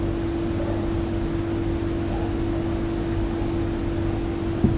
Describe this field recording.
Noche en La Pobla Llarga acompañada del sonido de un grillo. Los cantos de los grillos solo los hacen los machos y los producen frotando sus élitros (alas anteriores), por su sonido creo que es un grillo campestre [Gryllus Campestris]. Se capta también el sonido de un murciélago a partir del minuto 1:34 aproximadamente. También se escucha a un perrillo en una terraza que mueve algunos objetos que reverberan un poco en las paredes. Y como buena noche calurosa de verano... también se escuchan las tecnologías humanas; algún coche pasar y el motor de un aire acondicionado. Animales nocturnos en un paisaje sonoro de pueblecito humano.